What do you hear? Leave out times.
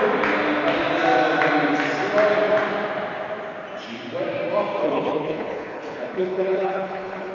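Volleyball being served, hit and bouncing on a sports-hall floor, the impacts echoing around the large hall, among the shouts of players.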